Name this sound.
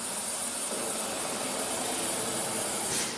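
tape cutting machine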